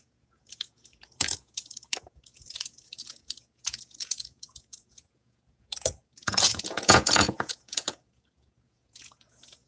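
Close crinkling, rustling and clicking of small objects, makeup brushes among them, being handled near the phone's microphone. The noises come in short scattered bursts, with one longer, louder spell of rustling about six and a half seconds in.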